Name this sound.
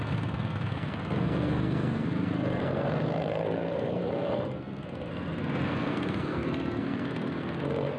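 traffic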